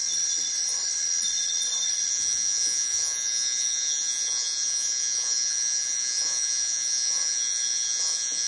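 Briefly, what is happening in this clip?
Dense chorus of tropical forest insects, a steady high-pitched buzz made of several held tones.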